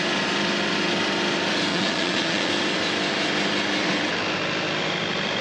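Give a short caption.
Wood-Mizer LT70 band sawmill running steadily, its engine and band blade sawing boards off a sycamore log.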